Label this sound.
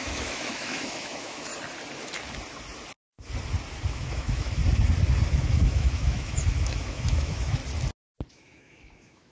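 livestock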